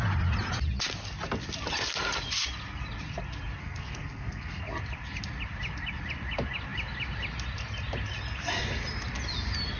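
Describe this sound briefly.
Birds chirping in the background over a low rumble.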